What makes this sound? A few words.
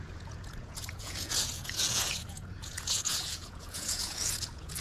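scraping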